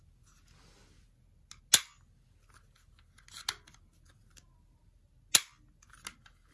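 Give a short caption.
A plastic toy foam-dart crossbow being handled and loaded: irregular sharp plastic clicks and snaps, with short bursts of handling rustle.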